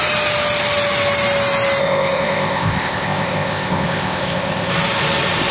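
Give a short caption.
A-10 Thunderbolt II's twin General Electric TF34 turbofan engines running on the ground as the jet taxis: a steady, loud whine over a broad rush of jet noise.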